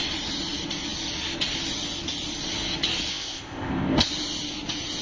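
Gravity-feed paint spray gun hissing as it sprays thinned pearl white paint, in two passes: a long one of about three and a half seconds, a brief release of the trigger, then a shorter one of about a second. A steady low hum runs underneath.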